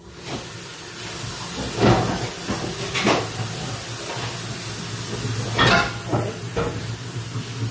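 Kitchen clatter: several sharp knocks of pots and cupboard doors, the loudest about two seconds and six seconds in, over a steady hiss that starts half a second in.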